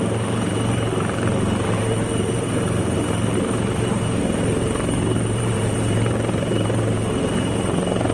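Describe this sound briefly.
A Westland Lynx AH9A twin-turbine helicopter hovering low and settling onto the ground, with a steady rotor beat under a high, continuous turbine whine.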